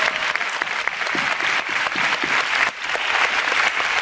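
Many people applauding: dense, steady clapping.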